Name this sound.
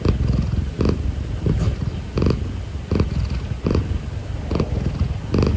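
cat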